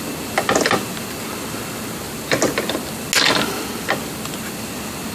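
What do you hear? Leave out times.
Plastic retaining tabs on a Nissan Frontier fuel pump module clicking and snapping as they are pried with a hand tool: about a dozen sharp, irregular clicks.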